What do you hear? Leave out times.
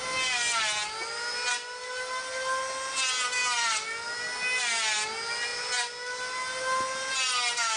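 Handheld electric planer cutting along the face of a laminated wooden keel knee, pass after pass, smoothing it. The motor's whine sags in pitch each time the blades bite into the wood and climbs back between passes.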